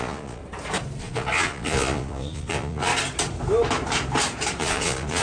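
Irregular knocks and clatters, several a second, of objects being handled and struck around a building site, over a low steady hum, with voices underneath.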